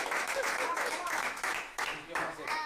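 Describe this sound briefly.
A group of people clapping their hands together in a steady beat, with voices calling out over it.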